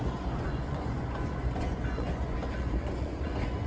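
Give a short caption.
Union Pacific diesel freight locomotives.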